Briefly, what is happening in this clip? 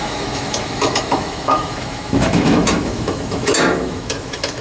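Refrigerant charging hose being worked off an air conditioner outdoor unit's service-port fitting: scattered metal clicks and knocks from the fitting, with several short hisses of escaping refrigerant.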